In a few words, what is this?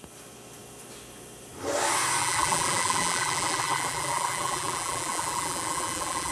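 CNC machine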